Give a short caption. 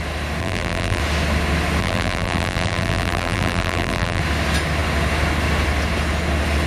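Steady low drone of the mobile flash butt welding machine's power unit running, with a few sharp knocks from a steel bar on the welded rail samples.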